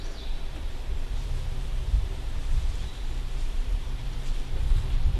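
Steady low outdoor rumble with a faint, even low hum underneath, and no distinct event.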